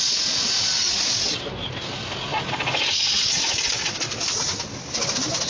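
Electric hand drill running against the sheet-metal casing of a water heater, in two spells: one at the start lasting about a second and a half, and a second from about two and a half seconds in lasting nearly two seconds.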